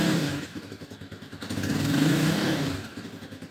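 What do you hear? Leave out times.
Z 250 motorcycle with a custom removable sport exhaust: a short click.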